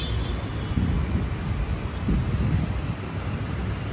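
Loud, low rumble of wind buffeting the microphone over street traffic noise.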